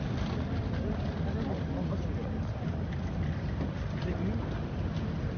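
Steady street ambience: the hum of traffic and idling vehicles mixed with indistinct voices of people standing around.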